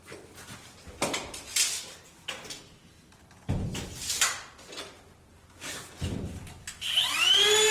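Power drill used as a screw gun on drywall starts up about six and a half seconds in, its whine rising quickly and then running steady. Before that come scattered knocks and scrapes, with a thump about three and a half seconds in.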